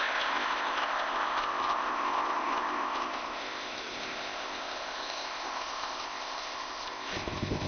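Electric motors and gears of a garden-scale model Chessie System diesel locomotive whirring, its wheels rolling on the track as it runs past, loudest about two seconds in and then easing off. A low rumble comes in near the end.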